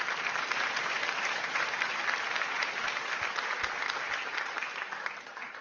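Audience applause: many hands clapping together in a dense, steady clatter that fades out near the end.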